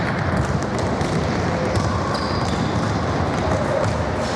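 Many children running across a sports-hall floor: a dense, continuous clatter of footfalls and thuds, echoing in the large hall.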